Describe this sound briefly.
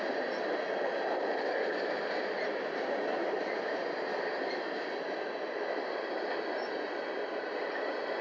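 Loaded BNSF grain train of covered hopper cars rolling slowly past: a continuous noise of steel wheels on rail, with scattered faint clicks and short squeaks.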